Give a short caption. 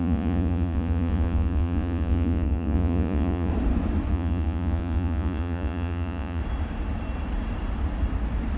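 Boeing 757 twin-jet airliner taking off at full thrust.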